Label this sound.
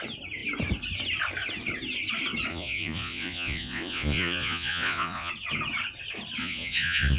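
chicks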